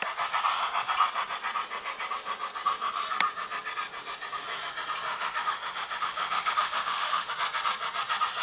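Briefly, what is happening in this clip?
Model railway locomotive's DCC sound decoder playing steady, rapid steam-engine chuffing through its small onboard speaker as the model runs, with a few faint clicks.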